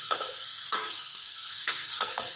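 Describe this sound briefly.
Mushrooms frying in hot oil in a wok with a steady sizzle.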